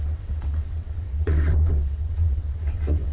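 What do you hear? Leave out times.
Irregular soft knocks and thumps, about six of them.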